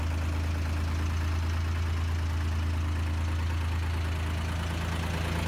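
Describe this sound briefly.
Air-cooled three-cylinder Slanzi DVA 1550 diesel in a Staub GM440 tractor, running steadily with a deep, even hum. The engine is freshly rebuilt, with new big-end bearings, new rings and deglazed cylinders.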